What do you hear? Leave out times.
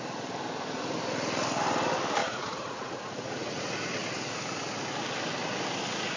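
Road traffic passing: a steady rush of vehicle noise that swells and fades.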